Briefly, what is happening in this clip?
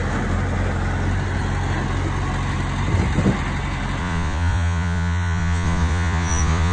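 Heavy diesel engine of earthmoving machinery running steadily, its note shifting a few times, with a few sharp knocks.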